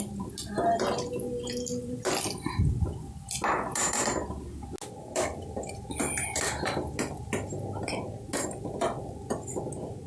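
Irregular light clicks, knocks and scrapes of a spatula stirring coconut milk in a stainless-steel pot, then of a spoon against the pot and a plate as ground toasted coconut is added. A faint steady hum runs under the second half.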